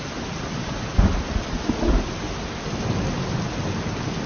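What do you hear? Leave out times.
Steady heavy rain with thunder: several sudden thunderclaps and rolling rumbles break over the rain.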